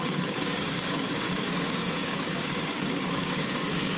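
Cotton candy machine running: a steady, even whir from its spinning head while pink floss is wound onto a stick.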